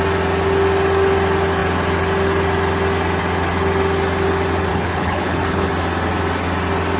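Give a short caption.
Engine of a remote-controlled House-Tug tracked mobile-home mover running steadily.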